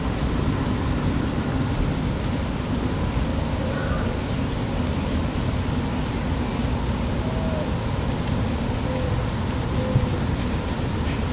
Durante Park, Longboat Key, Florida, USA - Battling Ibises
Two American White Ibises battling while foraging for food. They then return to pecking at the ground for insects.
Florida, United States, 24 March